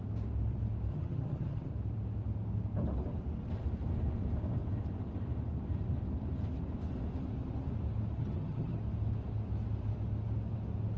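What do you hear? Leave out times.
Isuzu KL-LV280N1 city bus heard from inside the cabin while it is driving: the diesel engine drones steadily, with a few short clicks and rattles from the interior.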